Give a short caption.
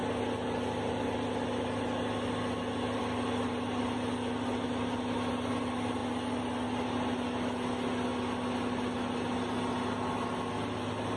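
Heavy tanker truck's diesel engine running steadily.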